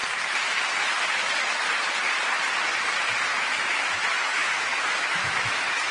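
An acoustic guitar chord rings and stops with a sharp final stroke a moment in, then a theatre audience applauds steadily.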